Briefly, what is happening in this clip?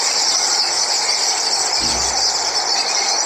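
Starlings chattering.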